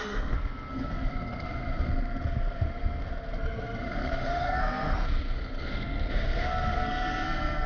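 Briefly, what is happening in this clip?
Two-stroke engine of a KTM SX 50 youth motocross bike revving hard, its pitch climbing in repeated sweeps as it accelerates and dropping as the throttle is shut.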